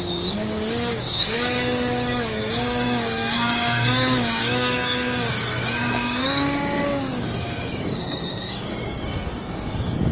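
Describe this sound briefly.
Radio-controlled Yak-55M model aerobatic plane's motor and propeller, its pitch stepping up and down again and again through the manoeuvres.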